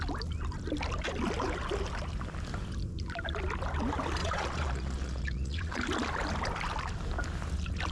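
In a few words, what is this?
kayak paddle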